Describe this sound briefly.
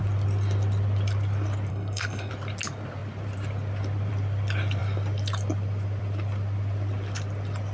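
A person chewing sour citrus fruit close to the microphone, with scattered wet mouth clicks and smacks. A steady low hum runs underneath.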